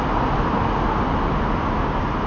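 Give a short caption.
Steady background noise of road traffic, an even rush with a low rumble underneath and no distinct events.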